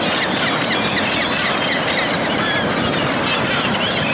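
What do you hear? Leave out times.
A dense flock of seabirds calling over and over, many short honking, squawking calls overlapping, over the steady wash of ocean surf.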